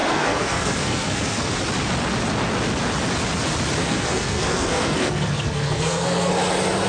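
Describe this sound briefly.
After a brief silence, wind rushes over the microphone with the noise of an armoured vehicle driving fast down a road.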